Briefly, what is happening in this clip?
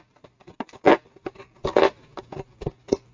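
Packaging being handled.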